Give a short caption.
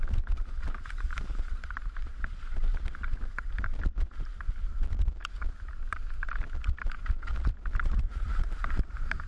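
Mountain bike descending a wet dirt trail, heard from a camera riding on it: steady wind rumble on the microphone and tyre noise over mud, broken by frequent sharp clicks and knocks as the bike rattles over rocks and ruts.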